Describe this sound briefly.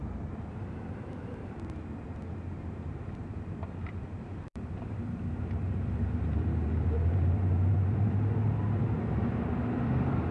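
Car driving through city traffic, heard on a camcorder microphone: a steady rush of engine and road noise.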